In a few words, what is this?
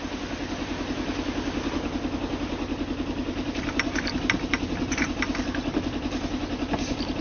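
boat engine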